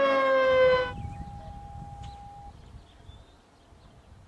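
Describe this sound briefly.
Outdoor warning siren sounding a steady tone.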